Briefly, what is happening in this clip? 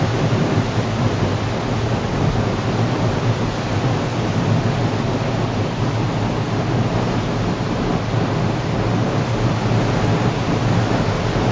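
Steady rushing outdoor noise with no clear pitch.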